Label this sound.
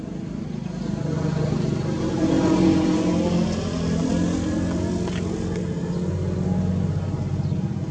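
vehicle engine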